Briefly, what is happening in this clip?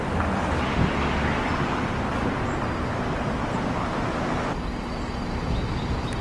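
Outdoor street ambience: a steady wash of road traffic noise.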